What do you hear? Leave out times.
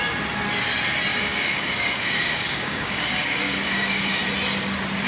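Automatic bottle filling line running: conveyor chains, filling heads and a rotary bottle turntable make a steady mechanical clatter and hiss.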